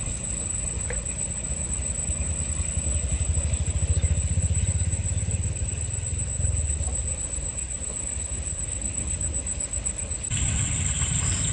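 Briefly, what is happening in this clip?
Insects buzzing steadily at a high pitch.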